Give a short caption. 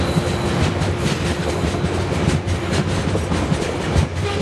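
Container freight train's wagons passing close at speed: a steady rumble and clatter of wheels on the rails, with a few brief high wheel squeals.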